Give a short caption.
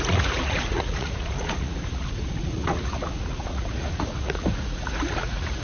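Kayak paddle strokes in the water, paddling upstream against a strong current: scattered light splashes, drips and knocks over a steady low rumble.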